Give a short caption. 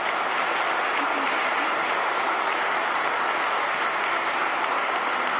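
Audience applauding steadily: dense clapping from a large crowd.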